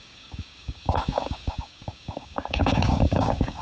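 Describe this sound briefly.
Handling noise on a handheld GoPro: irregular knocks, taps and rubbing as it is moved about.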